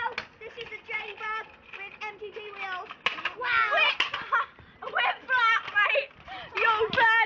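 Young boys' voices talking, the words unclear.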